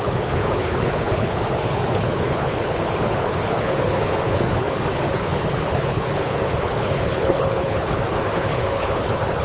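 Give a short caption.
Steady rush of moving water, an even hiss with no break.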